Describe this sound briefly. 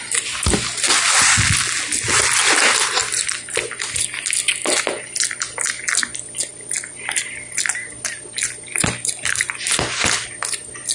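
Macaques grooming at close range.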